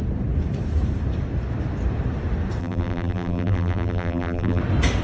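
Steady low rumble with heavy buffeting on a phone microphone while the dust cloud of a huge explosion rises. A single sharp click comes about five seconds in.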